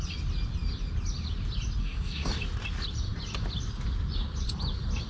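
Small birds chirping repeatedly over a low, steady background rumble.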